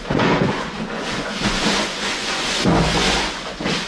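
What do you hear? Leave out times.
Plastic wrapping crinkling and rustling as a treadmill is unpacked by hand, with a few louder knocks of the parts being handled.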